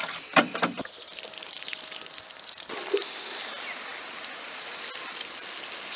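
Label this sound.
watering can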